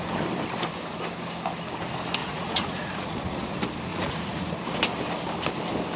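Wind buffeting the microphone over choppy water slapping against a hull, with a few sharp splashes.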